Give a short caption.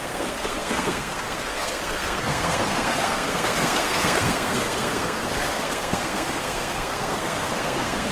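Ocean surf.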